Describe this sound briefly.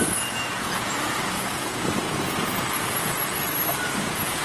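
Diesel trucks and cars driving slowly over a railway level crossing, their engines running at low speed.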